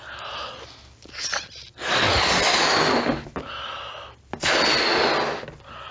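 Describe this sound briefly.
A person blowing up a balloon by mouth.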